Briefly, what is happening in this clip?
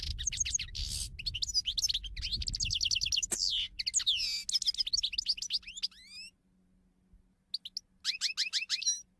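European goldfinch singing.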